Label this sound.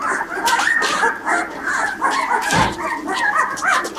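puppies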